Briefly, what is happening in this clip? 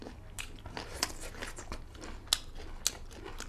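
Mouth chewing and biting of chicken gizzard fry with rice, eaten by hand: many small, irregular crunches and wet clicks.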